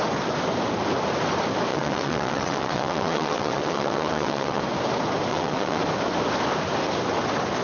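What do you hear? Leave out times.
Wind rushing and buffeting over the microphone of a phone mounted on a moving motorcycle, a loud steady rush.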